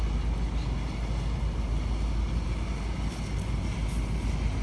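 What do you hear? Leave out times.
Spinning fishing reel being cranked, its gears turning as line is wound in, over a steady low rumble of wind on the microphone.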